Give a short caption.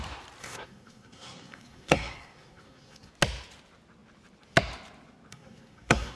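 Axe chopping into a standing tree trunk.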